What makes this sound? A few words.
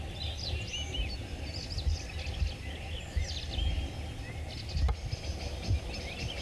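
songbird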